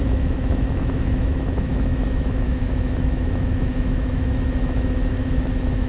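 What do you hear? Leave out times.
Twin electric motors and propellers of a MyTwinDream FPV model plane humming steadily in flight, heard from the onboard camera over a low wind rush.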